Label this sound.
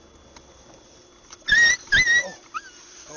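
cries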